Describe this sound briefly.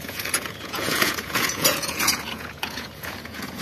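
Steel hydraulic fittings and hand tools clinking, scraping and clicking against a tractor's spool-valve block as parts are fitted by hand. The metal handling noises come irregularly, with a longer scraping stretch early on and a few sharper clinks later.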